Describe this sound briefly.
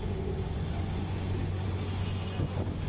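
Auto-rickshaw engine running with a steady low drone in dense traffic, with vehicle horns beeping.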